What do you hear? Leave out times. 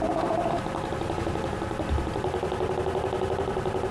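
Glass mason jar of water knocking a few times as it is upturned and set down on its 3D-printed watering lid.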